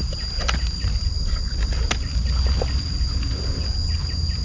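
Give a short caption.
Scissors snipping twigs and stems: sharp, irregular clicks, a few of them louder, over a steady high-pitched insect drone.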